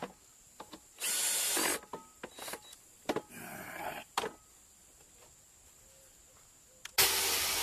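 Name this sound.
table saw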